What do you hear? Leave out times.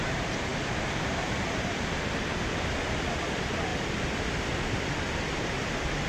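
Water of a small mountain waterfall and stream rushing steadily.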